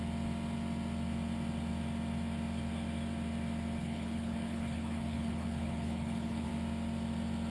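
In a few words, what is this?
aircraft engine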